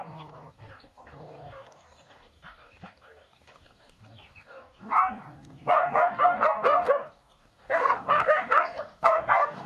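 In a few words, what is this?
dog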